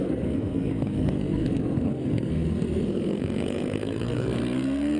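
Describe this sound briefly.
Yamaha YZ450F single-cylinder four-stroke motorcycle engine at racing speed, its revs climbing and dropping over and over through gear changes and corners.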